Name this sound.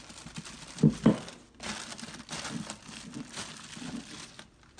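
plastic bag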